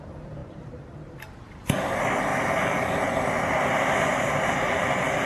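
Handheld propane torch coming on with a sharp click about one and a half seconds in, then burning with a steady, loud hiss as it heats a piece of scrap aluminum.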